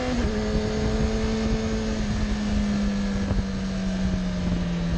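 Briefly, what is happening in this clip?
Sport motorcycle engine pulling at steady mid revs along a twisty road.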